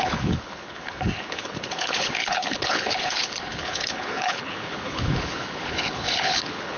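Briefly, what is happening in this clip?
Branches and leaves rustling and snapping as someone pushes through dense scrub with the camera, with scattered sharp cracks of twigs.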